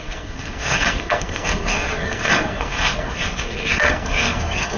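Hand squeezing and mixing milk-soaked semolina in a steel bowl: faint wet squishing, with a few light clicks, the sharpest about four seconds in.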